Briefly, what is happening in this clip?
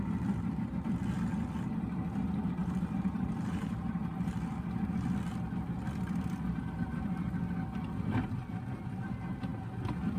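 Boston Whaler Outrage's outboard motor running at a steady speed while the boat is underway.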